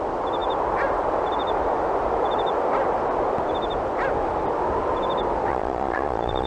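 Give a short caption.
Muffled footsteps and rustling of people walking through long grass.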